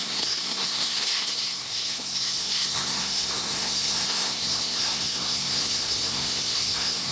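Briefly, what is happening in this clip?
Plasma cutter cutting sheet metal: a steady, loud hiss from the air-plasma arc that holds evenly throughout.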